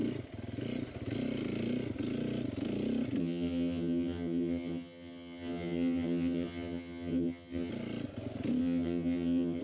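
2021 Sherco 300 SEF Factory Edition's single-cylinder four-stroke engine running on a trail ride, the throttle opening and closing so the engine note swells and drops several times, with short dips where the rider rolls off.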